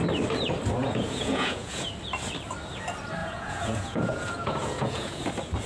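Chickens clucking, a scatter of short calls.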